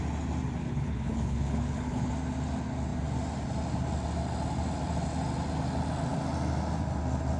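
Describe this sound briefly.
Heavy diesel engine of earthmoving machinery working under load, its pitch rising and falling as it labours.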